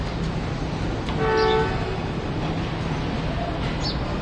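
Passenger train pulling out of the station with a steady low rumble. A train horn sounds once, briefly, about one and a half seconds in, and is the loudest sound.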